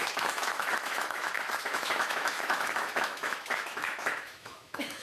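Audience applauding: dense, steady clapping that thins a little near the end and cuts off abruptly about four and a half seconds in.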